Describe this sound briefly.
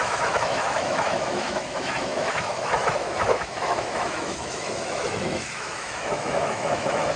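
High-pressure washer jet blasting mud off an off-road tyre, wheel arch and alloy rim: a loud hiss of spray that swells and dips as the jet sweeps between rubber, fender flare and metal.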